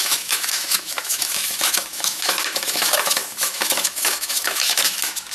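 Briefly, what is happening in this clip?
A sheet of paper rustling and crinkling as hands fold and crease it into an origami box: a run of quick, irregular crackles.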